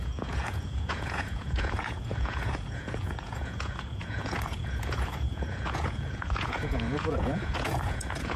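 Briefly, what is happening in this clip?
Footsteps of people walking on a dry dirt trail through brush, steady and irregular throughout, with a faint steady high-pitched trill in the background.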